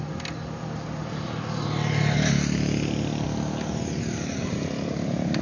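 Motor vehicle engine running with road noise, growing louder about one and a half to two and a half seconds in.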